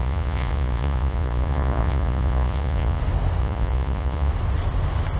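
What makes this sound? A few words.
wooden poles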